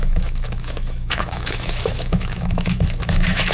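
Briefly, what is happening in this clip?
Foil wrapper of a football trading-card pack being torn open and crinkled by hand.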